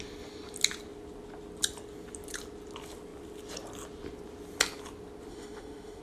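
Close-miked chewing of a mouthful of fast food, with a few short, sharp crunchy clicks scattered through, over a faint steady hum.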